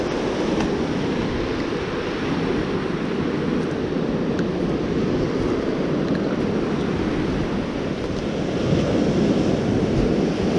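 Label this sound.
ocean surf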